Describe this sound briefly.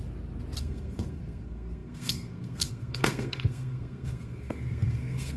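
Handwork sounds from building a small model plane.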